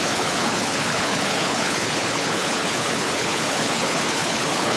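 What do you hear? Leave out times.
Steady rushing noise with no distinct events.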